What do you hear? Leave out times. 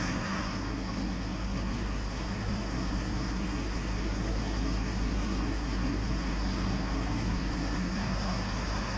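Diesel engines running steadily: the antique B61 Mack truck and the Lincoln 'Screaming Detroit' welder, powered by a Detroit Diesel two-stroke engine.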